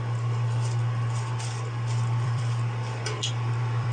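A steady low hum runs throughout, with a few faint light clicks and rustles about one and a half and three and a half seconds in.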